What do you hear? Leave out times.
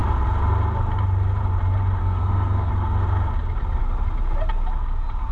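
Arctic Cat Wildcat side-by-side UTV driving on a dirt trail, heard from inside the open cab: a steady, deep engine drone with a few brief knocks along the way.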